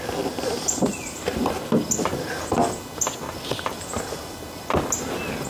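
Scattered knocks and clicks about a second apart from a hand screwdriver taking the screws out of a rooftop RV air conditioner shroud and from gloved hands and knees on the aluminium trailer roof.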